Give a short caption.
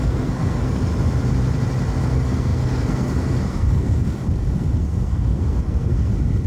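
TVS Raider 125's single-cylinder engine running steadily at cruising speed, mixed with heavy wind rumble on the microphone.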